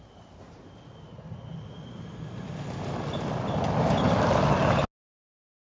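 Polaris Ranger EV electric utility vehicle driving toward the camera: a rushing running noise that grows steadily louder over about three seconds, then cuts off suddenly about four and a half seconds in.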